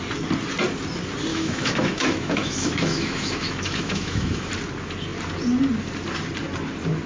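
Classroom background noise: a steady low hiss and hum with scattered sharp clicks and knocks, the sounds of students handling things at their desks.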